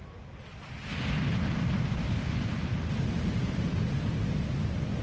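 Ocean surf: a wave breaks with a sudden loud crash about half a second in. Its whitewater then keeps rushing in a long hiss that slowly eases.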